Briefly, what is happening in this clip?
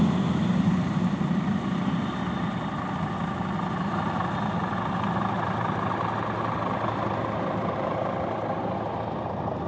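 Single-engine floatplane on amphibious floats making a low pass.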